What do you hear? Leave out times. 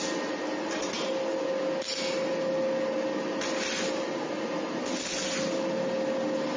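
Shielded metal arc (stick) welding on square steel tubing.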